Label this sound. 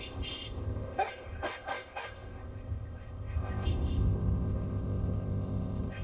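tractor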